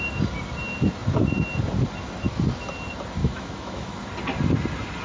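Sakai TS205 pneumatic-tyred road roller's reversing alarm beeping: short high beeps about twice a second that stop a little after two and a half seconds in, over the rumble of the roller's engine running close by.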